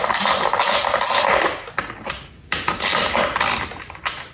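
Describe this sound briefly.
Hand ratchet clicking in several quick runs, with short pauses between, as the 5 mm hex bolts holding the timing belt guides are run in and tightened.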